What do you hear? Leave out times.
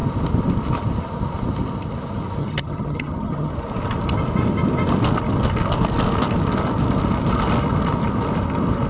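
Wind rush and road rumble from a bicycle rolling along an asphalt street, picked up by a handlebar-mounted GoPro Hero 2: a steady low rumble that swells and dips with no clear tone.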